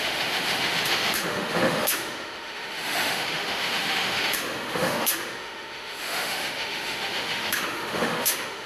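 Eccentric shear with a steel-rule knife cutting rubber sheet on automatic feed: a whirring feed motion followed by two sharp clacks, repeating about every three seconds, three times.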